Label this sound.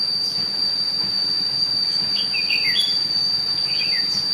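bird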